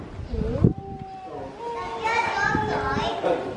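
Voices of children and adults talking and calling out in the background, with no clear words.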